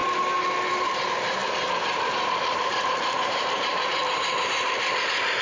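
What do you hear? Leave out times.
O-gauge model N&W Y6b steam locomotive's sound system blowing its steam whistle.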